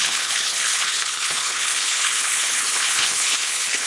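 Freshly cleaned mussels sizzling loudly as they are tipped into hot oil with garlic and bay leaf in a frying pan: a steady hiss. A few light clicks of shells and a wooden spoon against the pan.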